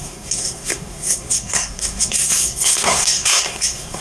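Paper and card rustling as small scrapbooking packets are handled and opened by hand, with irregular light crinkles and a few sharp ticks.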